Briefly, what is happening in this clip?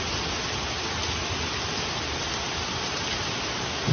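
Steady rain falling on trees and a wet deck, with two low rumbles of thunder.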